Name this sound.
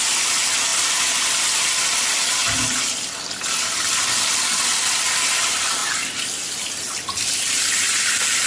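kitchen faucet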